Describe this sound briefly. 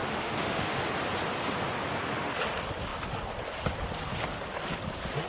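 Rushing river rapids, a steady loud churn of whitewater with wind buffeting the camera microphone.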